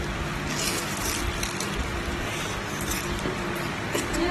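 Chewing on a bite of crisp, flaky croissant: faint, scattered crunches and crackles.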